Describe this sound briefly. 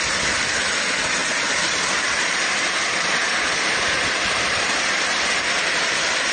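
5-inch gauge live-steam B1 locomotive running along the track, a steady hiss and rolling noise without a clear beat.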